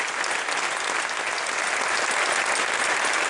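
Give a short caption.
Audience applauding: a few scattered claps.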